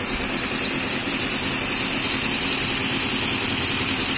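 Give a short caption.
Battery knapsack sprayer running: the electric pump's steady hum under the even hiss of water misting from a brass nozzle.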